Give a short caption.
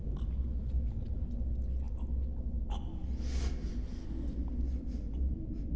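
Low steady rumble of film ambience.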